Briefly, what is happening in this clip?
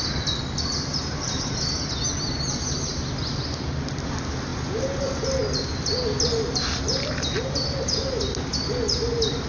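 Songbirds singing repeated high phrases over a steady low outdoor rumble.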